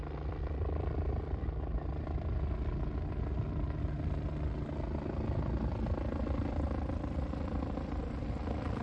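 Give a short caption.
AgustaWestland AW109 twin-engine helicopter coming in to land and settling onto the grass: loud, steady rotor and turbine noise.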